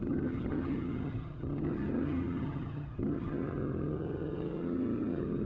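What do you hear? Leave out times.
Yamaha dirt bike engine revving up and down as it is ridden along a hilly dirt trail, its pitch rising and falling again and again with throttle and gear changes.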